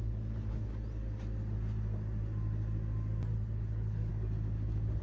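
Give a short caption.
Engine and road noise from a moving vehicle cruising at a steady speed: a loud, steady low hum with rumble underneath.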